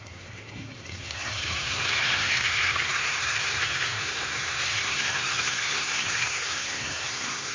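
Fish frying in hot oil in a pan over a wood fire: a steady sizzle that swells suddenly about a second in, as another fish goes into the oil, and stays loud.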